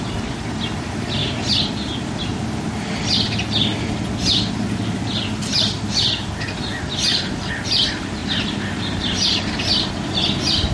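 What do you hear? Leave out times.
A small bird chirping over and over outdoors.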